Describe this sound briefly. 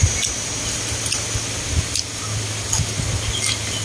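Close-miked chewing of a mouthful of fresh herbs and noodles: soft crunches and scattered wet mouth clicks, over a steady high insect trill.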